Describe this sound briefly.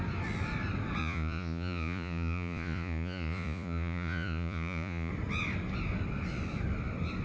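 Many crows cawing, their calls overlapping constantly, over a steady low hum of the city.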